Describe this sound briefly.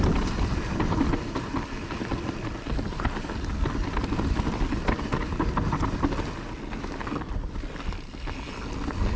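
Full-suspension mountain bike (Kona Process 153) ridden down a dirt trail: tyres rumbling over dirt and roots, the bike rattling over bumps, and wind buffeting a chest-mounted microphone. The noise dips briefly several times as the terrain or speed changes.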